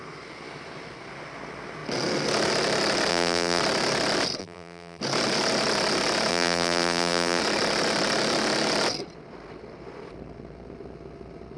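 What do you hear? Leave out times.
GAU-17/A six-barrel 7.62 mm minigun firing from a UH-1Y Venom's door in three sustained bursts.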